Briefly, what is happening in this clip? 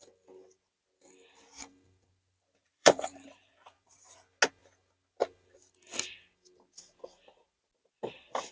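Hard plastic clicks, knocks and scraping from the engine's air filter box being unclipped and opened by hand.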